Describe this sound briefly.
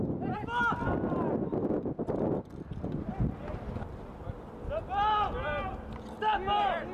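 Men's voices shouting across a soccer pitch during play.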